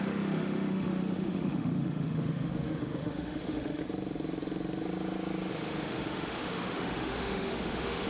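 Jet airliner engines running, a loud steady roar with a low drone whose pitch shifts slightly.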